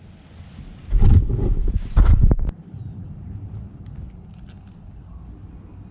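Loud bumping and rustling of the camera being handled and repositioned, from about half a second in for a second and a half. After that a bird gives faint, high, quickly repeated chirps.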